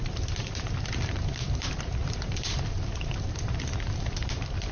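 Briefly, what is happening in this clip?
Wood fire crackling in a fireplace.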